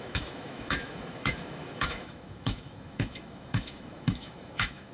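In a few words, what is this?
hand tool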